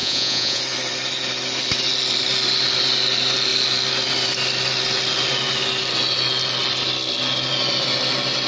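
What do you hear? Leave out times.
Automatic round wood stick machine running.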